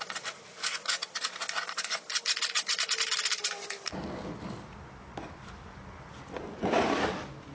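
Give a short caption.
Metal paint scraper pushed across a wooden cabinet panel, lifting softened, wrinkled old paint in separate scraping strokes.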